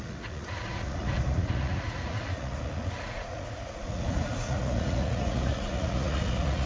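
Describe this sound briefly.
Norfolk Southern freight train rolling past.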